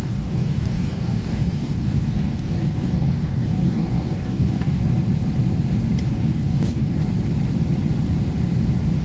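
Jet airliner cabin noise in flight: a steady low rumble of the engines and rushing air, heard from a window seat over the wing.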